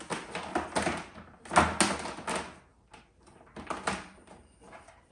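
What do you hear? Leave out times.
Hard plastic seat and cover of a portable bucket toilet knocking and clattering as they are worked together at the hinge to snap them into place. A run of short knocks.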